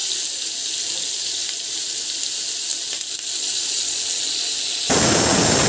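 Paneer cubes sizzling steadily as they fry in oil in a pan. About five seconds in, this gives way suddenly to the much louder, steady hiss of a pressure cooker's whistle as steam vents through the weight valve on its lid.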